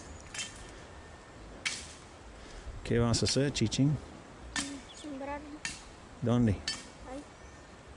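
Short snatches of talk with a few sharp clicks in between, the first about one and a half seconds in and two more close together a little before the end.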